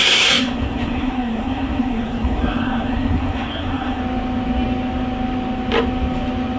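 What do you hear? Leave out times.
MIG welder arc crackling and hissing in three separate welds.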